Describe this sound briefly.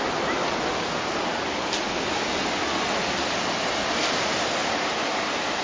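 Steady wash of ocean surf breaking on a beach.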